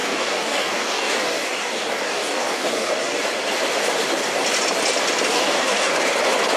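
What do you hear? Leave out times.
Empty steel coal hopper cars rolling past downhill, their wheels clicking steadily over the rail joints with a continuous rattle.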